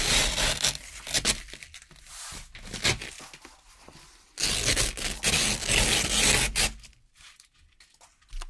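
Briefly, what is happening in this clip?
White Velcro (hook-and-loop) strips being peeled off a red Velcro backing.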